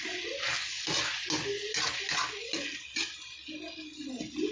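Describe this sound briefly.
Ampalaya and pork being stirred in a frying pan with a utensil, over a light sizzle.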